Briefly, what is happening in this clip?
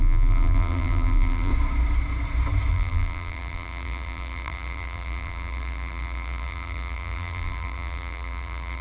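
Subaru Forester's flat-four engine and road noise heard from inside the cabin. The car slows and sits quietly at idle.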